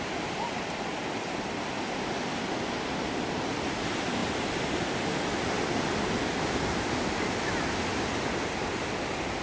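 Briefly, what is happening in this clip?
Ocean surf.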